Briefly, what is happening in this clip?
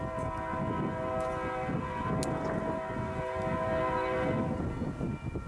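Union Pacific diesel freight locomotive sounding its chime horn in the grade-crossing pattern of long, long, short, long as it approaches a level crossing.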